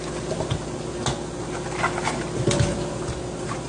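A few faint, light taps and clicks as pieces of eggplant are laid in a metal wok on top of fish and vegetables.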